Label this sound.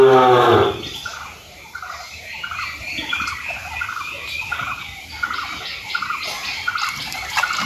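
cow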